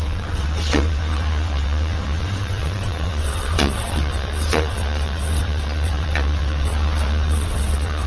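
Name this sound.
engine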